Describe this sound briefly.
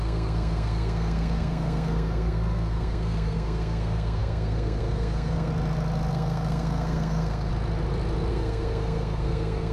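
Universal U650 tractor's four-cylinder diesel engine running steadily under load while pulling a three-furrow plough, heard from inside the cab.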